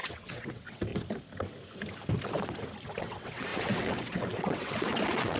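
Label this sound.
water splashing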